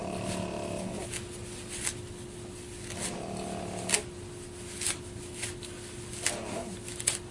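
Dry tulip poplar inner-bark fibres being pulled apart and rubbed between the hands, a soft rustling broken by scattered sharp crackles as the fibres tear. A faint steady hum runs underneath.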